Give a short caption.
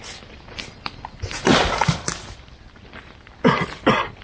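Footsteps on dry forest litter and twigs, with sharp cracks and knocks of dry branches being handled for a campfire.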